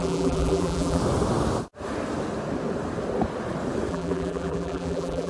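Surf breaking on a sandy beach, mixed with wind buffeting the microphone. The sound cuts out for an instant about one and a half seconds in.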